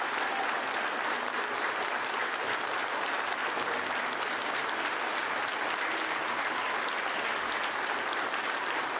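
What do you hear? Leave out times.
Audience applauding steadily.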